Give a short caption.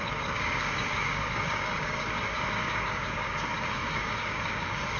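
Combine harvester engine running steadily at a distance, an even mechanical drone without change.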